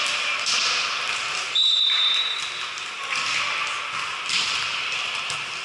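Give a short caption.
Volleyball match play in a gym.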